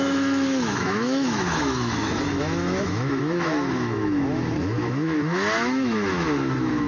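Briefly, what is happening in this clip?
Snowmobile engine running under load, its pitch rising and falling with the throttle.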